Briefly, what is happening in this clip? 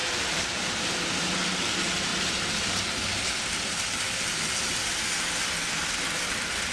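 Model trains running on a home layout: a steady hissing rumble of wheels rolling on the track and the locomotives' motors, with no breaks or distinct knocks.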